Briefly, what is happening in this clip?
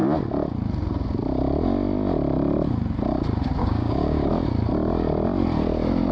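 Dirt bike engine running hard on a trail ride, its pitch rising and falling over and over as the throttle is opened and eased off, with a few sharp knocks and clatter from the bike over the rough ground.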